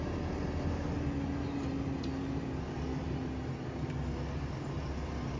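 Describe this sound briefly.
Merlo telehandler's diesel engine running steadily.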